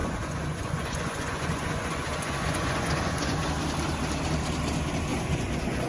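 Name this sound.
combine engine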